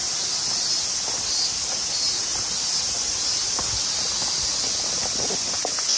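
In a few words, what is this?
ambience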